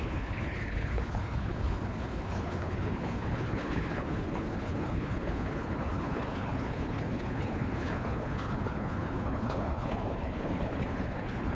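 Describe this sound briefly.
City street traffic noise: a steady rush of road traffic.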